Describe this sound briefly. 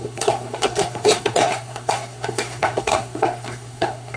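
Hands working control wiring on a panel.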